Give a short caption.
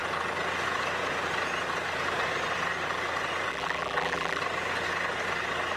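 Truck-mounted borewell drilling rig running steadily, its engine and air compressor blowing water and mud slurry up out of the borehole.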